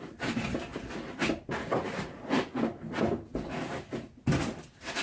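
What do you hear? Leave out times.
Foam packing blocks being worked loose and pulled off a 3D printer: irregular rubbing and scraping of foam against the printer's case, with a few short knocks.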